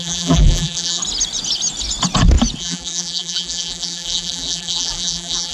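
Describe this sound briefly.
Long-tailed shrike nestlings begging at the nest.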